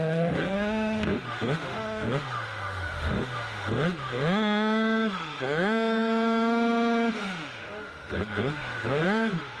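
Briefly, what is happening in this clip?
Two-stroke scooter engine being revved again and again while standing, its pitch rising and falling with each blip.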